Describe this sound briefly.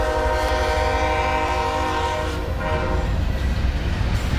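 Freight locomotive's multi-chime air horn sounding a long series of blasts as the train approaches and passes. Several tones sound together as a chord.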